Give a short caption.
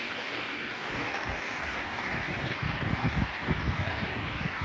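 Small rocky mountain stream flowing steadily over boulders.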